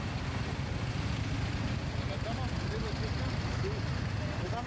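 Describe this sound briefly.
Many motorcycle engines running together in a large stopped group, at a steady loud level, with people talking among them.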